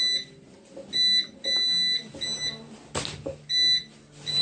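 Hoverboard warning beeper sounding a run of high beeps of uneven length, set off as the board is tipped or overrun when the rider comes off. A single sharp knock about three seconds in.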